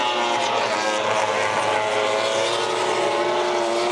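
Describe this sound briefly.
MotoGP racing motorcycle engine revving high, its pitch falling and climbing again as the bike goes through corners.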